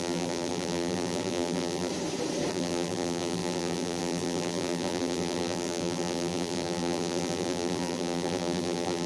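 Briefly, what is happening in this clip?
Gravity-feed paint spray gun hissing steadily as it lays thin coats of base paint, over the steady running of an air compressor.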